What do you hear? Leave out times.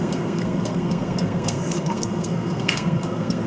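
Gravy simmering in a saucepan while being stirred to thicken it: scattered small clicks and pops from the bubbling and the utensil against the pan, over a steady low hum.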